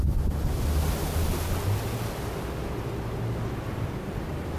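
Steady rush of wind and water from a fishing boat under way, with a faint low hum of its motor underneath.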